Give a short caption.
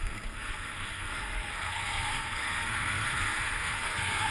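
Skis hissing as they slide over snow on a fast descent, with wind rumbling on the microphone.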